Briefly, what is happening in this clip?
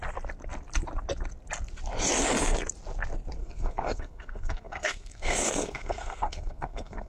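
A person slurping wide flat noodles and chewing, with wet, clicky mouth sounds and several longer slurps spread through.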